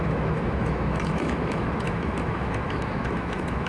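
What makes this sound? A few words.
screwdriver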